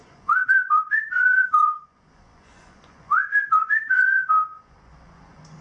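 A short whistled tune of five or six clear notes stepping up and down, whistled twice with about a second's pause between.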